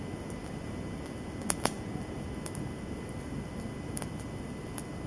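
Wood campfire burning, crackling with scattered sharp pops, two of them close together about one and a half seconds in.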